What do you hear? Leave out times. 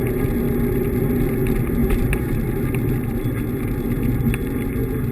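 Wind buffeting the microphone and tyre rumble while riding a Xiaomi M365 Pro electric scooter along a paved road, with a faint whine that glides up and down in pitch.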